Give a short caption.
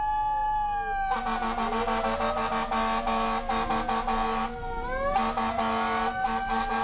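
Fire truck siren wailing, heard from inside the cab, its pitch falling and rising in long sweeps.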